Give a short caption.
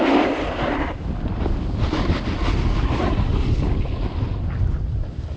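Wind buffeting the microphone while sliding down a snowy slope.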